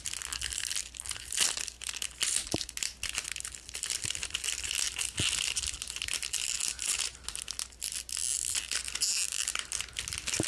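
Plastic trading card pack wrapper being crinkled and torn open by hand: a dense, irregular run of crackles and crinkles.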